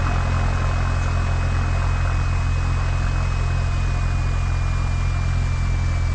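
Cessna 172's piston engine and propeller running at low taxi power, a steady deep drone heard inside the cockpit, with a thin high whine above it that slides slightly lower partway through.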